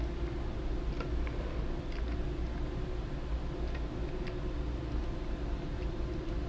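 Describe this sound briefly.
Steady low background hum of a computer or room, with a few faint, scattered computer-mouse clicks.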